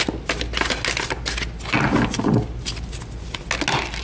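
A deck of round tarot cards being shuffled by hand: a quick run of soft card clicks and riffles. Near the end there is a sharper slap as two cards jump out of the deck onto the wooden table.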